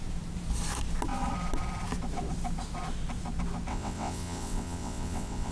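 A sheet of paper slid and handled on a tabletop, with two sharp knocks on the table about a second in and a few light taps after.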